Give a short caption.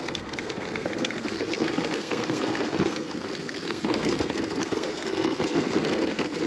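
Mountain bike riding down a rough enduro trail: knobby tyres rolling over dirt, roots and stones, with constant rattling and clatter of the bike over the bumps.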